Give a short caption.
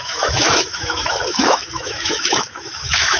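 Water splashing and sloshing as a pair of bulls wade through a flooded field pulling a wooden plank leveller (sohaga).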